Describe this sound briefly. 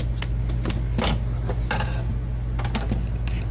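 Phillips screwdriver turning out the small screws that hold the printhead in its carriage: a run of irregular light clicks and ticks, a few louder than the rest.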